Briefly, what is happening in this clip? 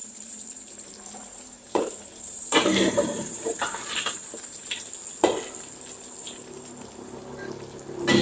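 Pieces of cassava deep-frying in hot oil in an aluminium wok.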